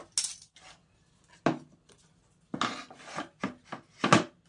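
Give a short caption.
Irregular knocks, clicks and short scrapes of a plywood crosscut sled, a hex key and a steel framing square being handled on a table saw's metal top. No saw is running.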